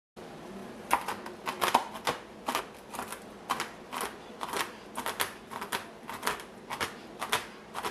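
A kitchen knife chopping a pile of pecans, walnuts and pumpkin seeds on a plastic cutting board: a run of sharp knocks, about two a second, starting about half a second in.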